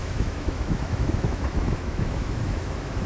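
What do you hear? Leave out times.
Wind buffeting the microphone and rushing water over a steady low rumble, from a twin-engined Sunseeker 88 motor yacht running at about 14 knots.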